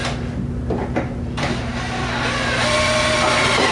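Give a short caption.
Cordless drill driving a screw into a wooden chair leg: after a few light clicks.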